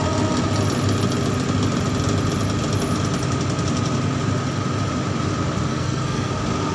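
Tower crane machinery humming steadily, heard from inside the operator's cab: an even low drone with a steady tone above it.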